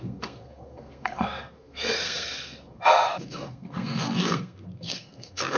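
Close-miked eating sounds with small wet clicks, then a long breathy hiss. After that, a kitchen knife cracks and crunches into the rind of a whole watermelon in a run of irregular knocks.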